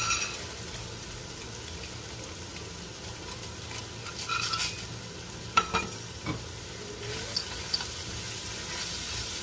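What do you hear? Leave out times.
Farfalle, mushrooms and onions sizzling steadily in a hot frying pan while being stirred with a wooden utensil, with occasional knocks and scrapes of the utensil against the pan.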